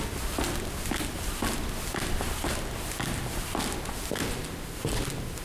Walking Up Down Stairs Close
Walking up and down (with a micro) (tascamDR40) on a marble stairs in a large hall. big reverb rubber shoes.
Always open for feedback, always trying to learn.
fabric, feet, floor, foot, footsteps, hall, marble, rubber, shoes, stair, stairs, stairway, steps, walk, walking